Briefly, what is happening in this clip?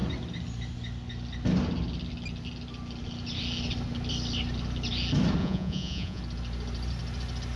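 Heavy construction machine's engine running steadily.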